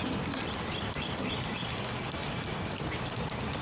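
Wood campfire crackling, with irregular sharp snaps and pops, the loudest just at the start, over a steady high-pitched insect drone.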